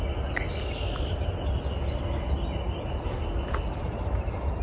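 Outdoor ambience: a low rumble on the microphone, with a thin steady high buzz like insects and a few bird chirps about a second in.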